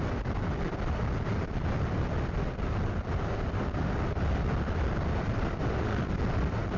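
Loud, steady wind rumble on the microphone of a Suzuki scooter running at highway speed, about 75 km/h, with its engine and tyre noise blended underneath.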